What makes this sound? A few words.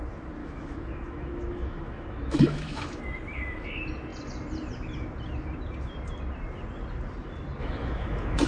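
water splash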